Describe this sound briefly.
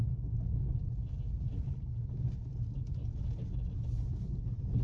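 Car driving over a rough dirt track, heard from inside the car.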